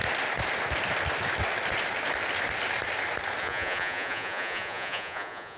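Audience applause: many hands clapping together, dying away near the end.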